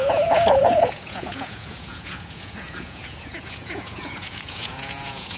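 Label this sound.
chicken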